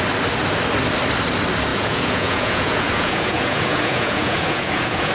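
Insects trilling in short high-pitched spells, one after another, over a steady background hiss.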